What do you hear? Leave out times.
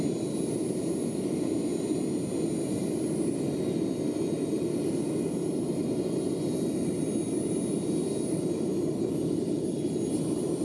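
Jakadofsky Pro 6000 model turbine in a large-scale RC Aérospatiale Gazelle helicopter starting up.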